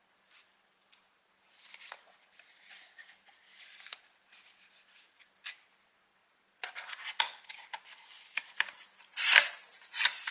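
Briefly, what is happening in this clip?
Hands opening the cardboard box of an Apple Thunderbolt 3 cable: scattered light clicks, scratching and rubbing of card.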